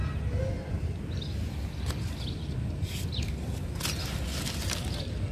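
Leaves of a golden champa (Magnolia champaca) plant rustling and brushing as a hand moves through the branches, in a few short scratchy bursts between about one and a half and four and a half seconds in, over a steady low rumble.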